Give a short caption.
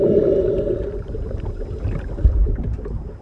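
Wind and sea aboard a sailboat under way.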